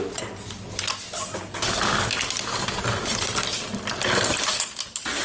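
Quick, irregular metallic clicking and rattling as the parts of a bicycle's rear end are handled while the coaster brake arm is worked free of the frame, busiest in the middle of the stretch.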